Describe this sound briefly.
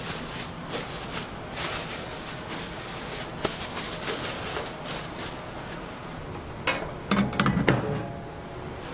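Food-prep handling at steel trays: a few sharp clicks and knocks.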